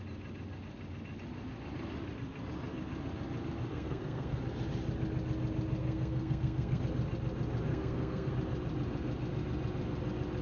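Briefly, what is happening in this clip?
Aixam Mega D-Truck microcar's small diesel engine idling with a fast, even knock, heard from inside the cab.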